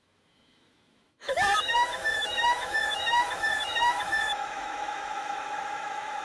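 A sudden, loud horror jump-scare sting about one and a half seconds in: a sharp rise in pitch, then four short shrill repeated notes about 0.7 s apart over a steady held tone that slowly fades.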